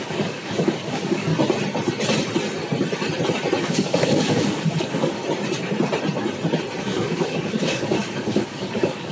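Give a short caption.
Kondaveedu Express passenger coaches running at speed, heard from an open coach doorway: a loud, steady rumble of wheels on the rails.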